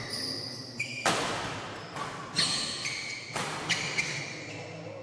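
Badminton doubles rally in a reverberant hall: rackets striking the shuttlecock four times, about a second apart, with short high squeaks of shoes on the court between the shots.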